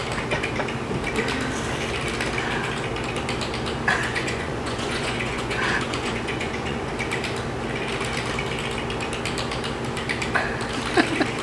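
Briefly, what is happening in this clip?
Massage chair's massage mechanism running: a steady motor hum from the chair's rollers and gears.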